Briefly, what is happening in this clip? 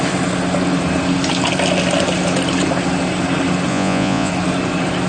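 Bathroom sink tap running, a steady stream of water splashing into and filling the basin.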